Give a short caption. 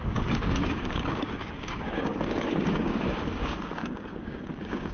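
Mountain bike riding downhill on a dirt trail covered in dry leaves: tyres crunching over leaves and ground, with the bike clattering over bumps. Wind buffets the microphone in gusts.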